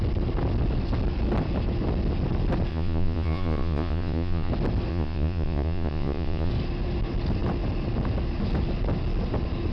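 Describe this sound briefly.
Diesel locomotive running along the track, heard from its front platform: a loud, steady mix of engine and wheel noise with light rail clicks.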